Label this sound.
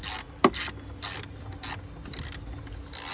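ratchet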